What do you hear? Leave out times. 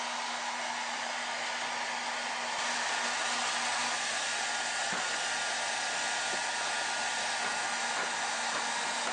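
Electric hair dryer running steadily.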